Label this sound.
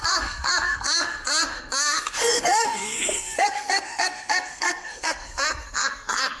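laughter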